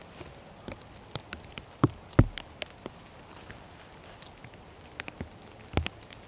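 Raindrops and drips falling irregularly close to the microphone, scattered sharp ticks over a faint background, with a few louder hits near the middle and one near the end.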